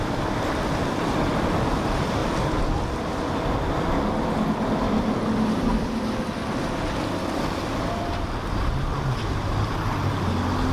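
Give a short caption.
Motor yacht engines running at speed through choppy inlet water, their drone briefly rising and falling in pitch several times, over the wash of breaking waves and wind on the microphone.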